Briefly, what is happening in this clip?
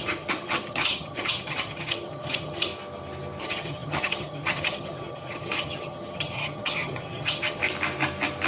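Kitchen knife chopping an onion on a wooden cutting board.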